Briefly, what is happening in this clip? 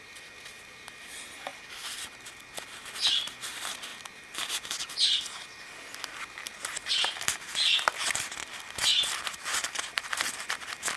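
Paper and card being handled: stiff card pocket flaps in a handmade scrapbook lifted and turned, rustling and crackling in bursts.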